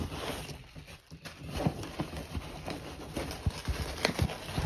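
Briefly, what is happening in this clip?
Cardboard shipping box being opened by hand and its plastic contents handled: irregular rustling and scraping with scattered knocks and taps.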